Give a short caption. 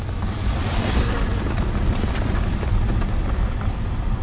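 Steady low wind rumble on the microphone outdoors in storm conditions.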